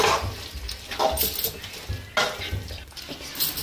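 Wooden spatula stirring thick carrot halwa in a steel kadai, scraping the pan in four strokes about a second apart.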